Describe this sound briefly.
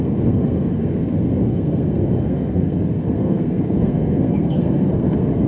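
Single-engine light aircraft's piston engine and propeller running as it rolls along the runway, heard from a distance as a steady low rumble mixed with wind buffeting on the microphone.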